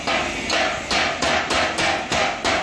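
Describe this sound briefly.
Mechanical power hammer forging hot steel.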